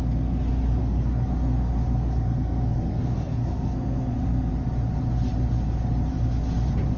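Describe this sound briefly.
Steady low hum and rumble inside a Taiwan Railway EMU900 commuter train car, with several steady tones from the car's running equipment.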